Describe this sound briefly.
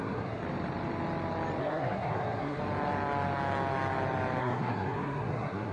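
Formula One air racers' small four-cylinder Continental O-200 engines running hard as the planes race past, the pitch falling as each one goes by.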